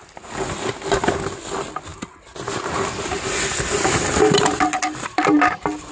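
Woven plastic sack rustling as bamboo fish-trap tubes are tipped out of it onto grass. The hollow bamboo tubes knock together several times in the second half.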